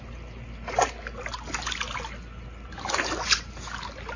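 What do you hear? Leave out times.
Shallow water in a plastic kiddie pool sloshing and splashing as a small dog and a person wade through it, in short, irregular bursts.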